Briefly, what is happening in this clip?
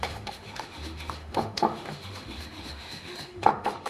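Wire whisk beating flour into an egg-and-milk batter in a porcelain dish, the wires scraping and clicking against the dish.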